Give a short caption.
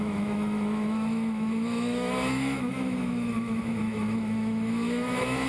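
Osella PA9/90 sports-prototype racing car's engine at full racing speed, heard from the cockpit.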